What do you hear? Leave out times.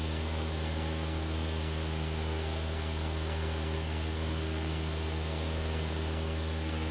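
Cessna 172's piston engine and propeller droning steadily in level flight, heard from inside the cabin as a constant low hum with a haze of airflow noise above it.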